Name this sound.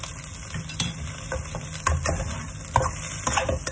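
stir-frying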